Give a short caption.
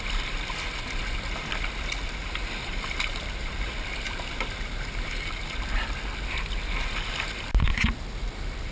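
Sea kayak being paddled: faint water lapping and small splashes and drips from the paddle blades.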